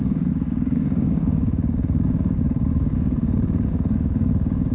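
Dirt bike engine running steadily without revving, close to the microphone, with a single sharp click at the very start.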